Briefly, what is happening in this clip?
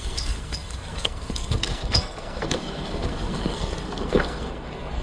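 Bicycle riding over a dirt trail: a steady low rumble of tyres on the ground.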